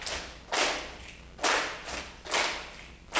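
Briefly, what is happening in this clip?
A choir performing a body-percussion piece.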